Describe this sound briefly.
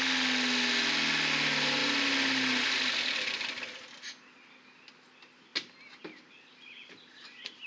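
Renault Clio 1.2-litre four-cylinder engine, running with no oil and no coolant, revved hard and held at high revs with a harsh, screaming note whose pitch sags and climbs slowly.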